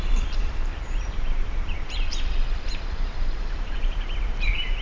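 Low wind rumble on the microphone, with small birds chirping and giving short warbled phrases throughout, a longer warble about four and a half seconds in.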